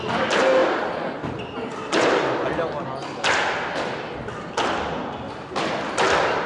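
A squash rally. The ball is struck by rackets and slaps off the court walls, each hit ringing briefly in the enclosed court. The loudest hits come roughly every second and a half, with lighter knocks between them.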